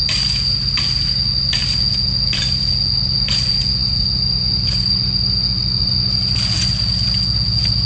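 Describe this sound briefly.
Insects droning on one steady high note over a low background hum.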